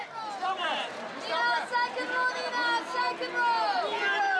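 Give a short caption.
Many voices talking and calling out over one another.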